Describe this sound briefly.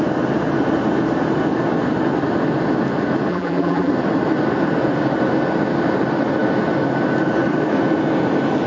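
Steady engine and airflow noise inside a jet airliner's cabin as it climbs out after takeoff, with a faint high steady hum above it.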